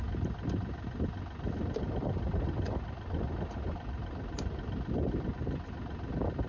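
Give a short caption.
An engine running steadily at idle, with irregular dull thuds of a sledgehammer tamping loose soil around the base of a wooden fence post.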